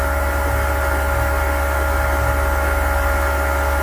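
Steady electrical hum with a faint even hiss, made of a low buzz and a few thin higher tones that do not change.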